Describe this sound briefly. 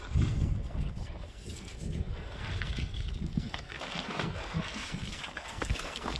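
Rubber waders sloshing and splashing as someone steps about in shallow, muddy river water, with irregular heavy thumps and wind rumbling on the microphone.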